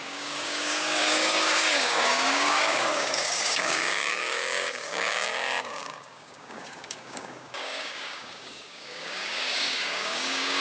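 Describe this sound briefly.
1949 Ford custom's engine revving hard and easing off again and again as the car slides through dirt corners, its pitch rising and falling with each throttle burst, over the hiss of tyres spraying loose dirt.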